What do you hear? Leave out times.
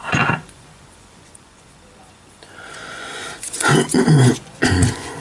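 Hands handling smartphone parts and small repair tools on a workbench: scattered clicks, taps and light clinks.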